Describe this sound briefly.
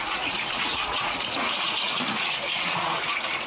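Busy noodle-kitchen noise: water splashing and pouring, with many small clicks and clatters throughout.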